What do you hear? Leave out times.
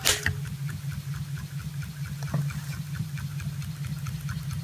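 Model Stirling hot-air engine running, with a rapid, steady mechanical pulsing.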